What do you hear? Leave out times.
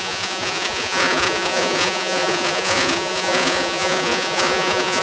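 Hydraulic lid-lift of a stainless steel high shear mixer granulator running as the lid opens.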